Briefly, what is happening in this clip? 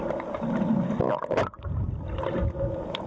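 Muffled underwater noise picked up by a submerged camera.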